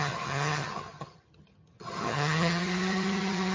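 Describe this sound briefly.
Oster countertop blender grinding graham crackers into crumbs. It is pulsed in about six short bursts, each a quick rise and fall in pitch. After a brief pause it spins up with a rising whine and runs steadily at one pitch.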